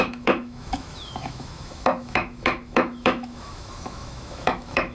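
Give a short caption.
A carving gouge driven into a wooden board by blows of a wooden mallet.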